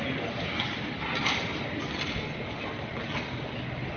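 Footsteps on a hard floor, irregular, about one a second, over a steady background hiss.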